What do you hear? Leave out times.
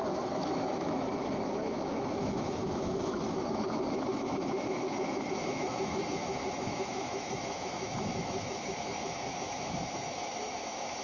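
Severn Lamb 0-6-2 narrow-gauge steam locomotive hissing steam as it starts away.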